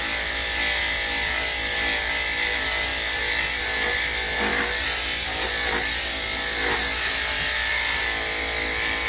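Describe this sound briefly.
Electric dog-grooming clippers running steadily while shaving a poodle-cross's coat.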